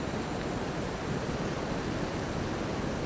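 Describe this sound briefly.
Airflow rushing over the microphone of a wing-mounted camera on a flying radio-controlled Transall C-160 model.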